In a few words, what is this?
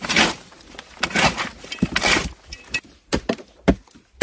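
pickaxe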